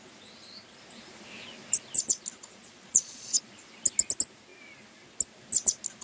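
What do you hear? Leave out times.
Pin-tailed parrotfinch singing.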